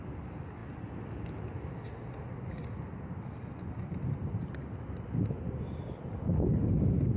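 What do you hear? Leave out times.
Low, steady hum of city street traffic.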